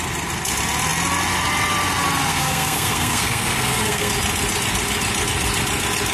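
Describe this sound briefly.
Truck engine idling steadily.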